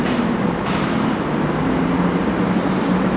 Soundscapes > Nature
A late afternoon thunderstorm recorded by my condo's deck. The audio starts off quiet with a few chirping birds, light drizzle, and thunder rumbles. Things begin to intensify at the #7:22 mark with some loud thunder. A "ground zero jump scare" thunder blast hits at the #10:07 mark. The rain starts at the #11:00 minute mark. At the #12:00 minute mark the rain intensifies and it gets very windy. Thunder is still heard but it's not as loud as that "jump scare" blast. My wind chimes can be heard at times but their sound is a bit muted from being waterlogged. The recording could have been longer but I had to stop. Wind driven rain was coming into the condo unit! Close the screen door and towel dry the affected carpet. This was recorded with my usual Zoom H6 Essential. Audio edited in AVS Audio editor.
field-recording, rain, rainstorm, thunder, thunderstorm, weather, wind